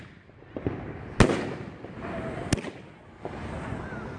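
World Class Honey Badger 200-gram fireworks cake firing shots that burst overhead: three loud bangs about a second and a half apart, with fainter pops between them.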